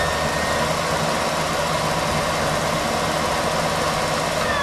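Steady hissing background noise with a faint low hum.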